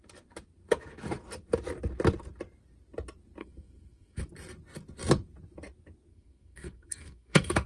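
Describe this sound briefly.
X-Acto knife blade scoring and cutting a thin clear plastic bottle.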